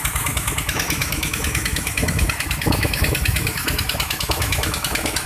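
Old diesel engine driving an irrigation water pump, running steadily with a fast, even chugging beat. Water gushes from the pump's outlet pipe.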